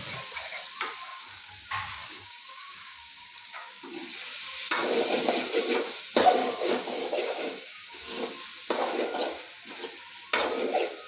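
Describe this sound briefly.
Hard-boiled eggs being stirred through thick masala in an aluminium kadai, the spoon scraping and knocking irregularly against the pan over a steady sizzle of frying.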